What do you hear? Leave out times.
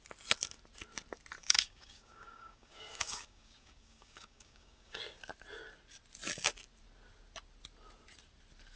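Duct tape being pulled off the roll and torn.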